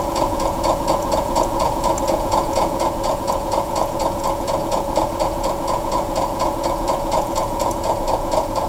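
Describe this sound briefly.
Small electric home sewing machine stitching fabric, the needle going up and down in a fast, even rhythm.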